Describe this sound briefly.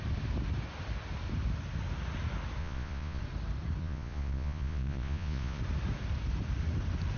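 Sea waves washing onto a shingle beach, under wind buffeting the microphone with a steady, gusting rumble.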